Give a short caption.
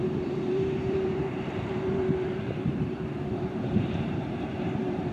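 Jet engines of a Boeing 787 airliner running as it rolls down the runway after landing: a steady rumble with one steady hum held throughout.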